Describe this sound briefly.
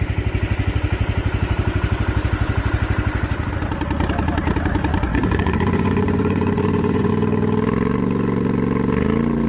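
Turbocharged engine in a modified Wheel Horse garden tractor being revved up and down several times.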